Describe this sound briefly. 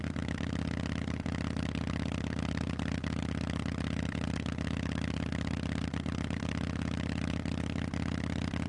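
Harley-Davidson Forty-Eight's air-cooled 1200 cc V-twin running through loud Vance & Hines exhausts.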